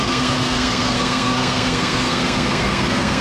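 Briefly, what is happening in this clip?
Machine with pneumatic pull rolls running with a steady hum.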